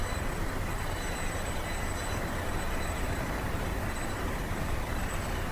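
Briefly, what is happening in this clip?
Steady rushing background noise with a low hum and faint high-pitched whines, unchanging throughout.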